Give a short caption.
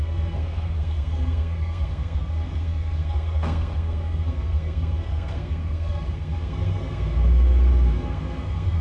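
A truck's engine idling steadily.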